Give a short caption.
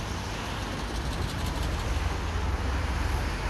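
Road traffic on a wet city street: cars and vans running and passing, a steady low engine rumble under tyre and road noise.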